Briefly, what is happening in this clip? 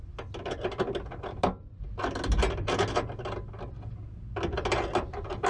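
Hand ratchet wrench clicking in three bursts of quick strokes, tightening a nut onto a bolt until it is snug.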